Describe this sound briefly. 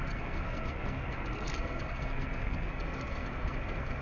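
A steady low rumbling drone with a faint high held tone and a scatter of quick, faint ticks.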